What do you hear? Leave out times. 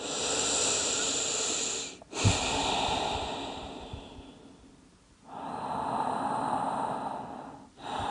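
A person's slow, deep breathing, heard close.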